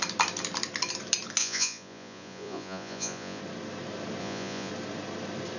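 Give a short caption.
A fork beating an egg with salt in a ceramic bowl.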